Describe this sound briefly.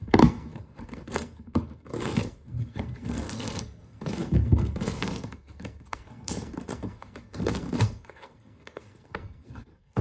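Screwdriver and utility-knife prying and scraping against a plastic kayak deck, clicking and knocking irregularly, while the old foam deck matting is peeled up off its adhesive.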